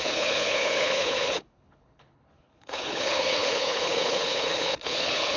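Cordless drill spinning a stepped pocket-hole bit through a pocket-hole jig into a wooden board, running with a steady whine in three runs: a pause of over a second after the first, then a short break about four and a half seconds in.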